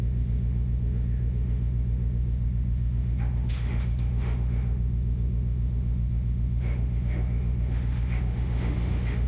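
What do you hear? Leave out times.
Heavy diesel engine running steadily with a loud, even low drone.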